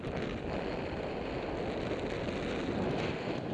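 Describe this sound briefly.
Rush of airflow buffeting the microphone of a tandem paraglider gliding in flight, swelling and easing a little.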